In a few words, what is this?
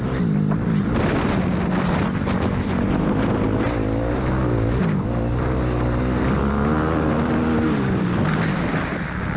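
motorcycle engine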